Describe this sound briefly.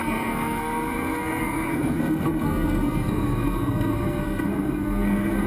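Race car's engine heard from inside the stripped cockpit, revving up through the gears and falling back several times for shifts and braking into corners, over loud wind and road noise.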